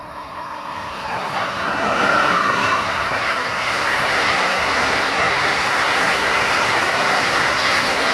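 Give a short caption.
Amtrak Northeast Regional passenger train, a Siemens ACS-64 electric locomotive with Amfleet cars, passing at about 103 mph.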